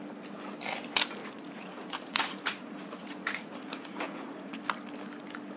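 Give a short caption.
Two people cracking open and crunching crisp fuchka (panipuri) shells and chewing them: a run of small crackles and crunches.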